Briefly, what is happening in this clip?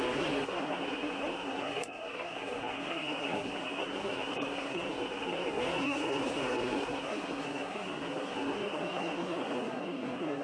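Pilatus Railway electric rack railcar running on the steep cogwheel line.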